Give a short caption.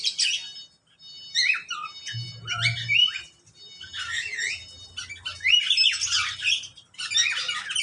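A mixed aviary of cage birds, among them ring-necked parakeets, mynas and magpie-robins, squawking, chirping and whistling over one another in overlapping calls with short pauses.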